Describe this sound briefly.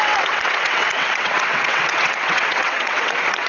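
Theatre audience applauding steadily, a dense sound of many hands clapping.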